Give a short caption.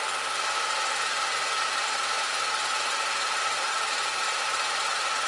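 A 16mm film projector running: a steady mechanical whir and hiss with a constant high-pitched tone.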